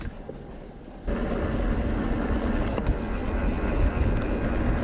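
Wind buffeting the microphone and tyre rumble from a mountain bike riding fast over a dirt trail, jumping suddenly louder about a second in, with one sharp knock partway through.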